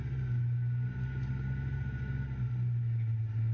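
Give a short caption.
A side-by-side utility vehicle's engine approaching and growing steadily louder, with a bird chirping repeatedly.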